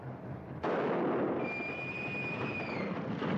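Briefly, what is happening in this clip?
A car being driven hard on a rough road, its running noise building steadily.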